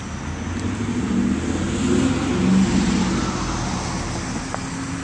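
A passing road vehicle's rumble that swells to its loudest about two and a half seconds in, then fades. A single short click comes about four and a half seconds in.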